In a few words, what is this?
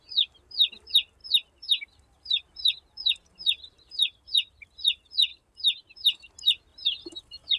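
duckling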